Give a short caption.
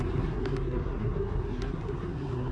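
A boat's outboard motor running at a steady, even speed, a constant drone with no change in pitch.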